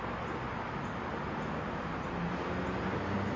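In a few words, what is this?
electric train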